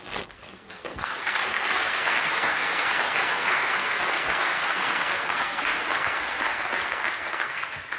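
Audience applauding, starting about a second in, holding steady, and fading out near the end.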